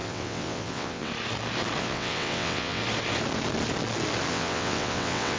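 Extra 300 aerobatic plane heard from inside the cockpit: its six-cylinder Lycoming engine and propeller running with a steady hum, under a rush of wind noise that grows louder about one and a half seconds in as the plane dives vertically out of a stall turn and gains speed.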